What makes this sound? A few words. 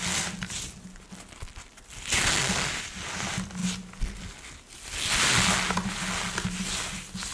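powder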